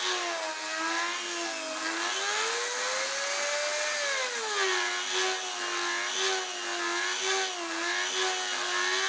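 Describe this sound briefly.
High-speed hand-held rotary tool grinding steel, working at a hole in a cleaver blank.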